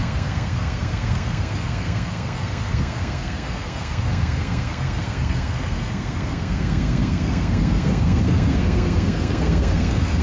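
Heavy rain pouring steadily onto corrugated metal roofs, a dense even hiss. A low rolling rumble of thunder runs underneath and grows louder in the second half.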